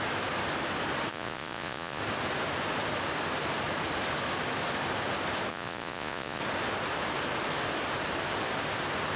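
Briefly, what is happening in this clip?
Heavy tropical downpour, a steady loud rush of rain.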